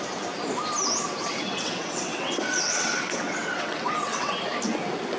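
Birds chirping and calling: two sharp high chirps over softer whistled notes, with a faint click about halfway through, against a steady outdoor background hiss.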